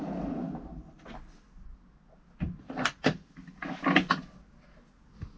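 A motorhome kitchen drawer sliding shut, then several sharp clicks and knocks as a cupboard door's catch is worked and the door swung open.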